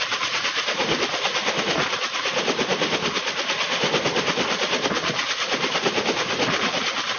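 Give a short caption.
Kaman K-MAX K-1200 helicopter running on the ground, its intermeshing twin rotors turning with a fast, steady chop over the hiss of its turboshaft engine.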